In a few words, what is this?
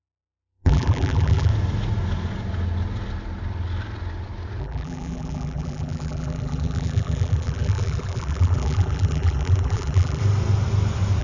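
locomotive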